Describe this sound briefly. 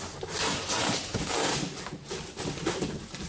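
Cardboard and plastic rustling and crinkling as gloved hands rummage through a cardboard box and pull items out, with irregular knocks of objects being handled.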